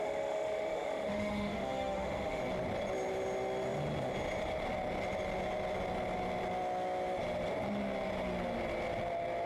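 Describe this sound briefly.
Race car engine of a 2005 Porsche 997 GT3 Cup, a naturally aspirated flat-six, heard from inside the cockpit at racing speed.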